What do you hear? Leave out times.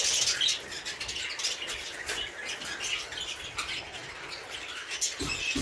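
Caged small parrots chirping and calling in short bursts throughout. A few knocks and rattles come from the wire cages being handled.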